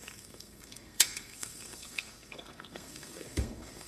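A person biting into and chewing a soft flour-tortilla breakfast burrito: quiet, irregular wet mouth clicks, with one sharp click about a second in and a short low thump near the end.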